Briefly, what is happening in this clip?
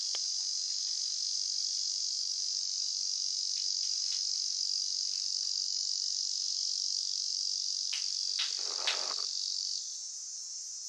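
Dense, steady, high-pitched chorus of insects in summer forest.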